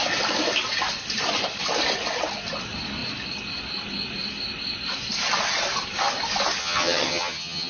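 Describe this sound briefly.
Water from a lever-operated outdoor tap pouring and splashing into a metal bucket in two spells, turned on and off by a dog pressing the lever with its nose, with dripping in the pause between. Crickets chirp steadily behind.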